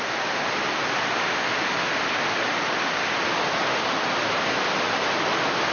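Steady, even hiss with no other sounds.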